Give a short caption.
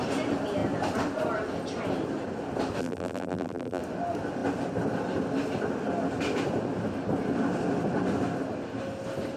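Electric commuter train running on the rails: a steady rumble of wheels on track with scattered clicks.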